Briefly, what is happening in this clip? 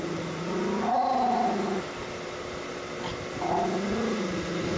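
Schnoodle growling in long, low, drawn-out growls, a sign of a dog alarmed and on guard.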